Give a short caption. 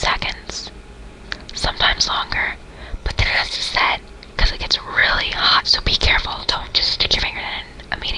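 Whispered speech: a woman talking continuously in a whisper, with short pauses between phrases.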